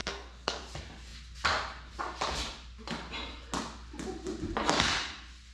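Hockey stick and ball knocking on a concrete floor: a run of irregular sharp taps, each echoing in a bare basement.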